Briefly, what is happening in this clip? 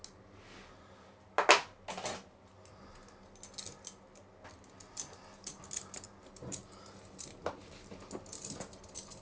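Heavy-duty metal hose clamps clinking, with scattered knocks, while a rubber exhaust hose is worked onto a boat engine.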